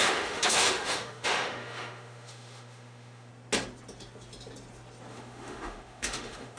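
Oven door and rack clattering and scraping for about two seconds as a hot carbon steel wok is taken out of the oven, then sharp metal knocks as the wok is set down on the stovetop, once near four seconds in and again around six.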